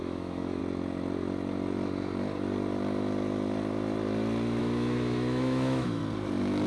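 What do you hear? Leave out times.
Dirt bike engine running hard on a trail ride, its pitch climbing as it revs up through the gears and dropping as the throttle eases, over and over.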